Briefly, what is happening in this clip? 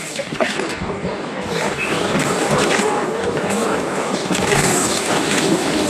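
Oars dipping and splashing as a small boat is rowed, with water sloshing along the hull.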